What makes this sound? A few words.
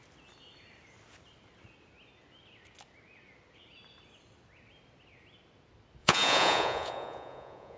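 revolver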